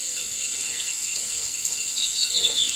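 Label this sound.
insects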